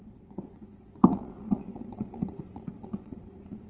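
Stylus tapping and scratching on a tablet screen while handwriting: a run of faint, irregular clicks with one louder knock about a second in.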